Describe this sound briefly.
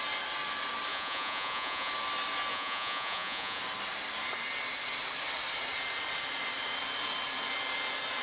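Electric-motor-driven chain sawmill cutting lengthwise through a log, a loud, steady run with a high-pitched whine. The chain's cutting tips are badly ground, so it makes dust instead of chips.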